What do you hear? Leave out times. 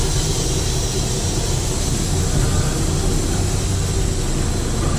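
Semi-truck diesel engine running steadily, heard from inside the cab.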